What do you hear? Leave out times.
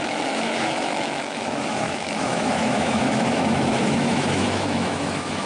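A pack of quarter midget race cars, their small engines buzzing together in a steady drone that swells and fades several times as the field laps the oval.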